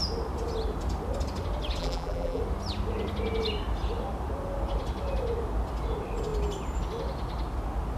Friedenthal-Park, Berlin, Germany - Beside Werkstaettestrasse 9
Warm weather, Sunday atmosphere along the cobbled road leading to the DB rail yards. Some of these old works house have been renovated, some are derelict. Sparrows chirp, a wood pigeon calls.